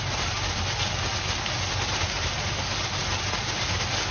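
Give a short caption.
Pork loin steaks sizzling and bubbling in their sauce in a frying pan: a steady hiss with an occasional sharp pop.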